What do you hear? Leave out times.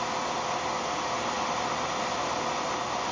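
Shopsmith combination machine running as a lathe: a steady motor whine with several fixed tones over a broad hum, as a graphite rod is turned in its chuck and shaped with a hand-held tool.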